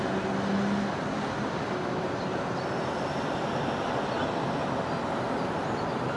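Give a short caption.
Steady road traffic noise from a main road.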